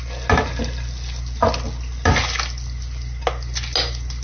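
Seasoned radish greens and cabbage leaves being tipped from a bowl into a pot of boiling broth. There are a few scattered knocks and wet plops, about six in all, over a steady low hum.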